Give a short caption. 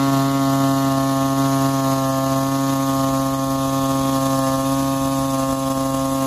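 Pneumatic reciprocating air saw cutting through a plastic car bumper cover.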